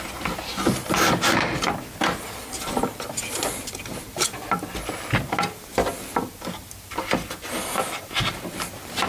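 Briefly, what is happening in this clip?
Router-table fence and a small wooden jig being slid and adjusted by hand: wood rubbing across the table top with irregular knocks and clicks, the router not running.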